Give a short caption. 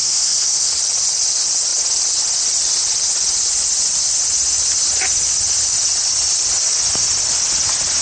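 A loud, steady, high-pitched buzzing drone from a chorus of insects.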